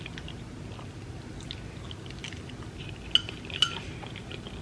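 Metal fork clinking and scraping on a ceramic plate of macaroni and cheese, with two sharper clinks about half a second apart a little past three seconds in, and soft chewing between them.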